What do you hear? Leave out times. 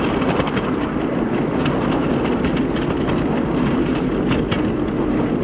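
Solar-powered miniature railway train running along its narrow-gauge track: a steady wheel-on-rail rumble with scattered clicks from the rail joints.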